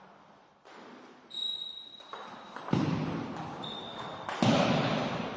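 Table tennis rally: the plastic ball knocking off rubber paddles and the table, several sharp hits each followed by an echoing decay in a large gym hall.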